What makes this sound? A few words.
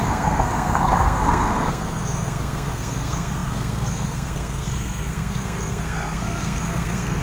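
road traffic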